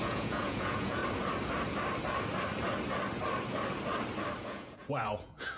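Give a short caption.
Lionel O gauge Reading steam locomotive running around three-rail track: its RailSounds give a steady, rhythmic steam chuff with hiss over the running noise of the train. It grows louder.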